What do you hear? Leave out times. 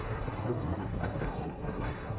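Wind buffeting the microphone of a motorcycle at road speed, over the steady drone of its engine and tyres.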